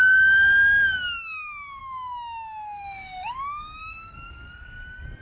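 Emergency vehicle siren wailing: the tone rises to a peak about a second in, falls slowly for a couple of seconds, then rises again. It is loud at first, then much fainter after about a second.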